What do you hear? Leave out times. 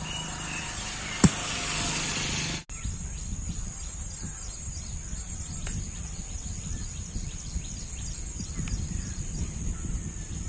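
Outdoor ambience of a steady high insect drone over a low rumble, with scattered bird chirps.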